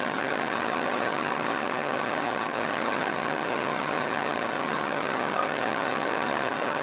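Steady, loud industrial machinery noise: an even hiss with a faint hum underneath, with no rhythm or change.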